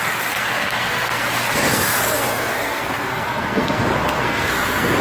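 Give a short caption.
Race convoy cars passing close by one after another, each a brief swell of engine and tyre noise.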